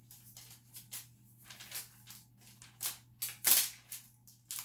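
Protective wrapping being pulled off a new laptop, rustling and crackling in a run of sharp crackles that are loudest about three seconds in.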